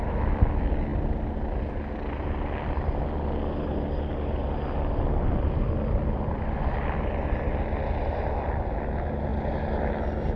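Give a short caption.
A steady low engine drone under a dense rushing noise, with no clear change in pitch.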